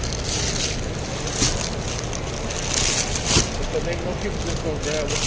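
Steady background noise of a busy store with faint distant voices. Around three and a half seconds in come a short plastic rustle and a knock as a bag of limes is handled.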